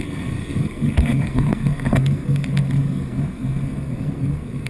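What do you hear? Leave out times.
Two-stroke jet ski engine running under throttle, its note rising and falling, with water rushing under the hull.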